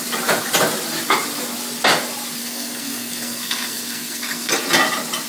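Boxer dog licking leftovers off dirty dishes: wet licking with irregular clinks and knocks of the dishes, the loudest about one and a half seconds in.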